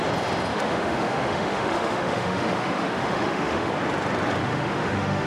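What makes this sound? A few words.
ship launch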